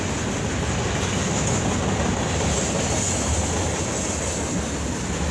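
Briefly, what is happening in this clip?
Freight train passing close at speed: a steady rumble and rattle of loaded cars' wheels on the rail, with clicking over the rail joints.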